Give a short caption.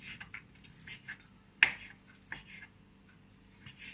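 Kitchen knife chopping boiled pork on a wooden cutting board: irregular light taps.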